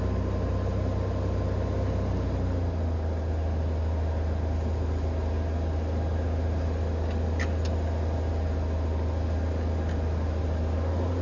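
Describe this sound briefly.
Cessna 182R Skylane's six-cylinder Continental O-470 engine and propeller droning steadily, heard inside the cockpit in flight.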